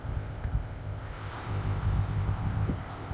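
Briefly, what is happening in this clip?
Wind buffeting the phone's microphone.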